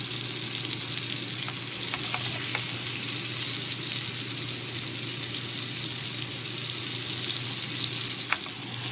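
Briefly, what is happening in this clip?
Two beef steaks sizzling steadily in hot fat in a metal frying pan while a spoon bastes them, the spoon clicking against the pan now and then.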